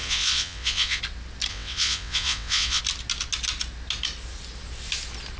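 Computer keyboard typing: quick, irregular keystroke clicks, with one harder keystroke near the end.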